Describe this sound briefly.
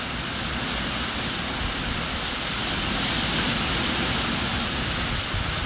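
Hurricane-force wind rushing through a tall queen palm, its long fronds rustling and thrashing, with the wind buffeting the microphone in a low rumble.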